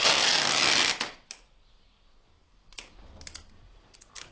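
Brown packing tape ripped off its roll in one loud, screeching pull lasting about a second. Then come scattered crackles and clicks as the tape is handled and pressed onto a window frame.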